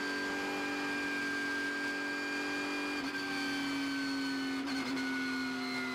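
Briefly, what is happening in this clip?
Porsche 911 GT3 Cup race car's flat-six engine heard from onboard, running loud with its pitch sinking slowly.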